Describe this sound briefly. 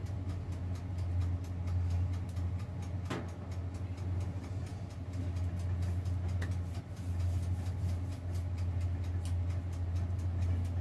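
Electric countertop oven running while it preheats, with a steady low hum.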